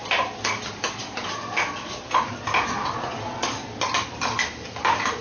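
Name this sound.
spoon in pan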